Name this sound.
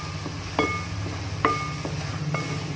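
cooking pot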